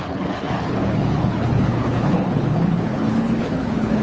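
Engines of show vehicles, among them a monster truck, running as they drive around the arena floor. The pitch shifts up and down.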